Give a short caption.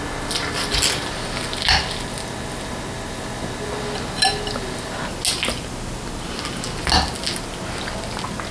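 Metal knife and fork clinking and scraping on porcelain plates, with a few sharp, briefly ringing clinks.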